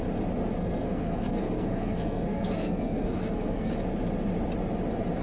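Steady low rumble of a car running, heard inside its closed cabin, with a few faint crunches of chewing fried onion rings.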